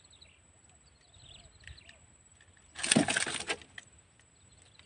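A loud, brief clatter lasting under a second, about three seconds in, as a lure's hooks are worked free of a snakehead's mouth with pliers on a wooden boat floor. Faint high chirps, like small birds, come before it.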